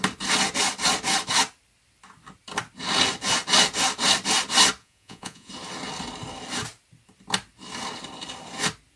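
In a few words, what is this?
needle file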